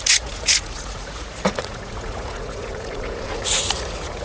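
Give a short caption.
Hand spice grinder being twisted over a plate.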